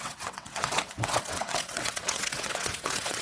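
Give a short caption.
A diamond painting canvas, covered in clear plastic film, crinkling and crackling as it is handled and rolled up around a tube by hand.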